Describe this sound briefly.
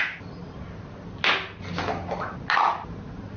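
Small skincare jars and their lids clacking as they are handled and set down on a sink.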